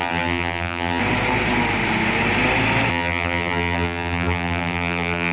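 Diesel engine of a Hino truck heavily loaded with marble blocks, running steadily under load at crawling speed, growing a little louder in the second half as the truck draws nearer.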